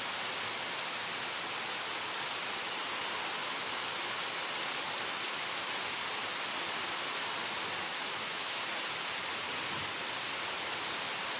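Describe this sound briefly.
Heavy driving rain pouring steadily on trees and ground.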